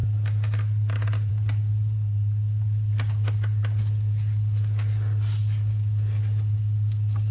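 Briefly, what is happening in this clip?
Scattered light clicks and short rubbing sounds as the inner filter element of a John Deere 5075E's air cleaner is pushed into its housing and seated, over a steady low hum.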